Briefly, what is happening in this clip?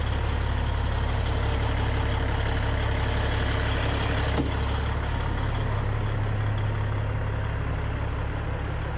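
Heavy semi-truck diesel engine idling steadily, a deep even rumble.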